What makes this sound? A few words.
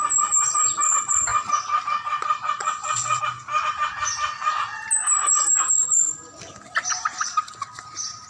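chicken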